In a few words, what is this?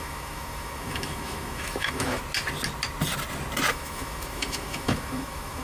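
plastic toy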